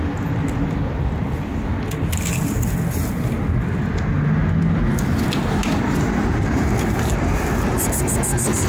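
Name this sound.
street noise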